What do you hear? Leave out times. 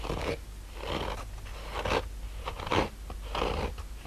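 Fingernails scratching the textured surface of a hard sunglasses case.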